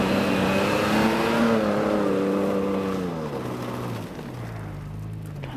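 Toyota Tacoma pickup's engine revving under load as the truck churns its tyres through deep, slushy snow to get unstuck; the engine note rises, then falls and settles lower and quieter about three and a half seconds in.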